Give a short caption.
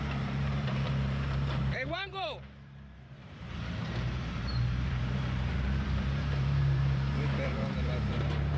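Diesel engine of heavy grading equipment running up close, its pitch shifting as the machine works.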